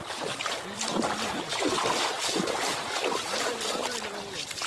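Splashing and sloshing of people wading through shin-deep floodwater in a flooded paddy field, with men's voices calling now and then.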